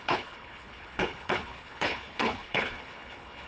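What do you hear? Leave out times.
A tool striking wood with sharp, irregular knocks, about twenty in all, some in quick runs of three or four, over a steady background hiss.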